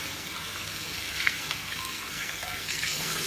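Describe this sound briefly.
Tap water running steadily into a bathroom sink, with small splashes as a face is washed and rinsed.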